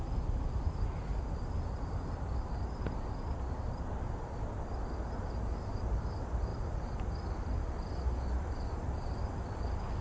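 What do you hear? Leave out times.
Crickets chirping in a steady, even rhythm of high pulses, with a continuous high insect trill alongside and a low steady rumble underneath.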